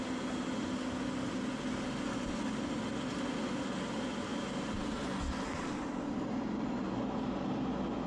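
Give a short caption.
Bryant Plus 90 gas furnace starting a heating cycle: the draft inducer motor spins up and runs with a steady hum that slowly grows louder, with a few sharp clicks along the way.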